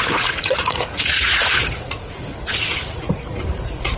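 Water poured from a metal bucket into a hollow in a heap of gravel and sand for hand-mixed concrete, splashing in a few short pours.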